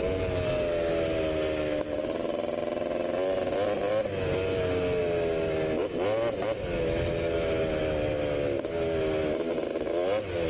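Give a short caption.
1986 Honda ATC250R's two-stroke single-cylinder engine being ridden hard.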